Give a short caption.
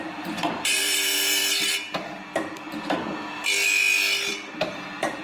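Carbide-tipped circular saw blade being sharpened on an OSW-5M saw-sharpening machine. The grinding wheel takes one tooth at a time.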